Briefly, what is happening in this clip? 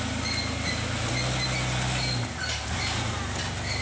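Rock crawler buggy's engine working at low speed under load, its revs rising and falling with the throttle as it crawls over rocks and up a ledge.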